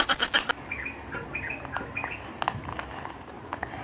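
A boy's rapid, evenly pulsed giggle that stops under a second in, followed by faint high chirps and small clicks.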